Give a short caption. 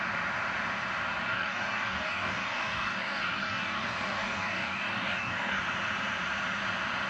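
A Boeing 737-800's twin CFM56 turbofan engines running steadily at low power as the jet taxis close by: a loud, constant rush of engine noise with no spool-up.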